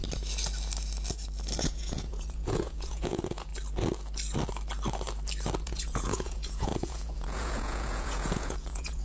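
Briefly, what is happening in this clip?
Brittle frozen ice being bitten and chewed close to a clip-on microphone.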